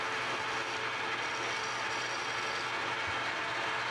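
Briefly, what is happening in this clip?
Metal lathe running while the edge of the spinning metal part is smoothed by hand, a loud, rough scraping noise.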